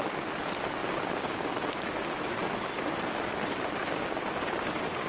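Steady rain falling, with individual drops ticking through it.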